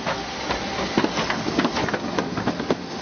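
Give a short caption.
BKM 601 high-floor tram pulling away and rolling past on street track, its wheels clicking and knocking irregularly over rail joints and points.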